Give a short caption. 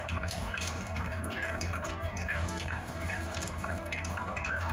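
Brewed green tea dripping from a paper-filtered cone tea dripper into a glass server: a faint, steady run of small drips and clicks over a low hum.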